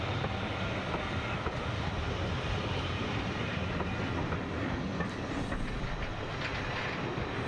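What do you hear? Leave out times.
A steam-hauled train of BR Mark 1 coaches running past at close range, the wheels rumbling and clicking on the track.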